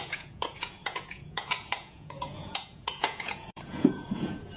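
A metal spoon clinking and scraping against a stainless steel bowl while mixing soft cooked dal into flour, in irregular sharp clicks that stop about three and a half seconds in.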